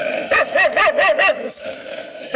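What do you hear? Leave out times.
Several young stray puppies yelping and whining while being fed, many short high calls overlapping in quick runs.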